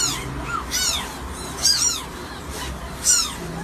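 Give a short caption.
Newborn kittens mewing.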